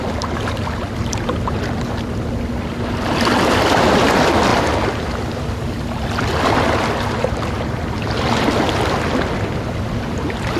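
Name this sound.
sea waves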